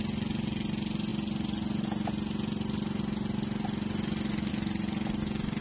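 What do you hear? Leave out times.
Fishing boat's engine running steadily at constant speed, its pitch and level unchanging throughout.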